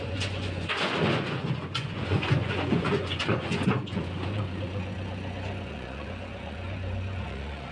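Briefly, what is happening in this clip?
A JCB backhoe loader's front bucket tipping a load of soil and stones into a steel tractor trolley.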